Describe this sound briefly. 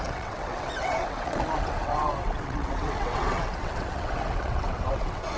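Wind on the microphone and water rushing along the hull of a sailing yacht under way, a steady low rumble, with indistinct voices talking underneath.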